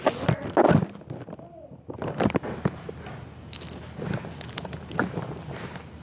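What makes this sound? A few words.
Lego bricks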